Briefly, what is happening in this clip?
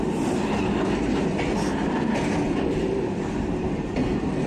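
Empty freight flat wagons of a long goods train rolling slowly past on freshly relaid track, with a steady rumble of wheels on rail.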